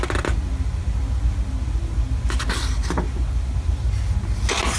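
Pages of a paper instruction booklet being turned by hand: a few brief paper rustles, the sharpest one near the end, over a low steady hum.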